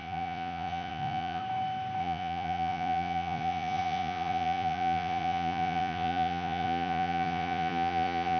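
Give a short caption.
Railway level-crossing warning alarm sounding one steady high tone while the barriers are down, over the low rumble of waiting traffic.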